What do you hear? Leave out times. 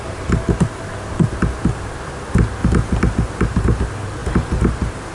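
Computer keyboard keys being pressed.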